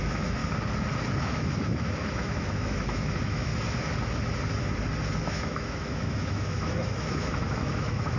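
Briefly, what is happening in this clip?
Aerial fireworks bursting in a steady stream of booms and crackles, over a continuous low rumble.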